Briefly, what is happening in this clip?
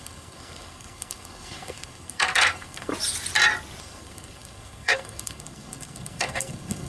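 Water poured into a drinking glass and swirled to rinse it, with drips and short knocks.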